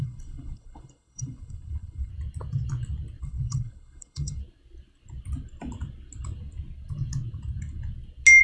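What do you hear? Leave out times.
Computer keyboard typing: irregular key clicks and taps.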